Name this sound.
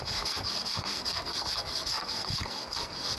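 hand saw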